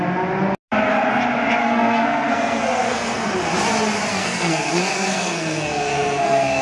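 Historic rally car engine revving hard, its pitch falling and climbing again as it is worked through a tight chicane. The sound cuts out briefly about a second in.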